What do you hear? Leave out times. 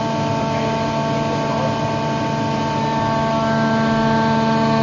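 Aircraft ground support equipment powering the jacked-up jet's systems during function checks, a steady machine hum of several fixed tones.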